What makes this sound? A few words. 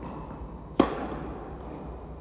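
tennis racket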